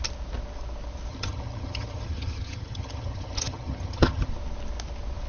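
Scattered light clicks and taps of a cat playing with a fuzzy shrimp-tempura toy on a string on a hard, shiny desk; the loudest tap comes about four seconds in. A low steady hum lies underneath.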